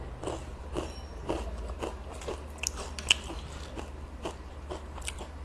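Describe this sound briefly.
Close-miked bites into crisp ridged Uncle Chips potato chips.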